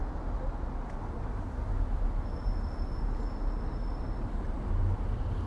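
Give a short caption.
Steady rush of wind and city traffic noise heard from a moving bicycle.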